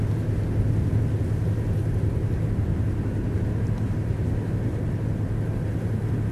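Steady low rumble of outdoor ambience picked up by a camcorder microphone, with no distinct events, cutting off abruptly near the end.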